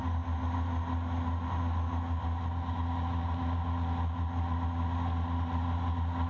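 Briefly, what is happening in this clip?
Boat motor running at a steady speed, a constant low engine hum under way.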